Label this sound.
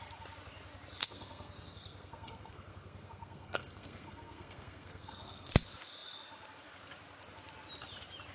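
snapping sticks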